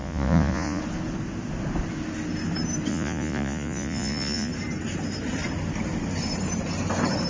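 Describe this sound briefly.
JCB tracked excavator's diesel engine and hydraulics running steadily.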